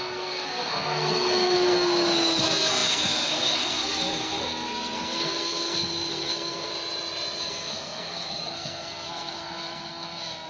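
Radio-controlled SAAB J32 Lansen model jet flying past with a steady high whine. It grows louder toward a peak about two seconds in, the pitch drops as it passes, and it fades as it flies away.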